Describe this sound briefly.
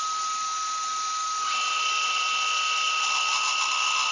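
Small bench band saw running and cutting an eighth-inch aluminium strip, with its vacuum dust extraction going: a loud, steady machine noise with a high whine, after a few handling knocks.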